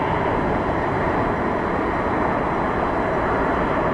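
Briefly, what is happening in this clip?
Boeing 747-400 freighter on final approach, its four jet engines making a steady, loud rushing noise.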